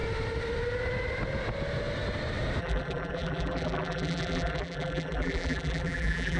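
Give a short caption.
Electric go-kart motor whining from onboard, its pitch rising and falling repeatedly as the kart speeds up and slows through the corners, over a steady low rumble from the kart on the track.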